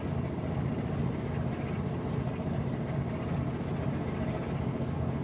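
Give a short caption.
Steady low engine drone at constant speed, unchanging.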